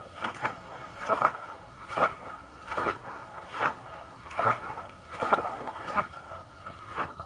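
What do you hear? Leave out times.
Shallow pond water splashing as bamboo polo fish traps are plunged down and people wade through it.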